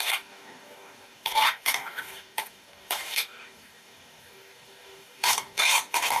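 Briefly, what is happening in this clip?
Spoon scraping and knocking against the inside of a cooking pot in several bursts of quick strokes, as thick maja blanca pudding is scooped out.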